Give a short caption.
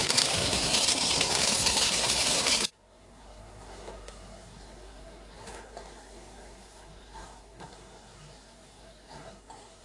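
Ninebot One S2 electric unicycle riding over rough asphalt, a loud, steady rush of wind and tyre noise on the microphone.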